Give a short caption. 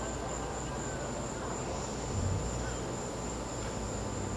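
Crickets chirping in a continuous high-pitched chorus, a steady unbroken trill.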